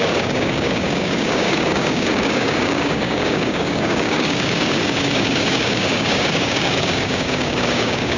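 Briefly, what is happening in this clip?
Honda CBR954RR's inline-four engine at track speed, its pitch rising and falling through the corners, largely buried under loud wind rush on the camera microphone.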